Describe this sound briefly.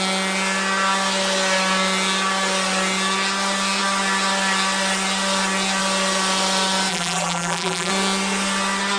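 TOTAL TF1301826 electric finishing sander running with a steady motor hum, its pad scrubbing sandpaper over a painted wooden board.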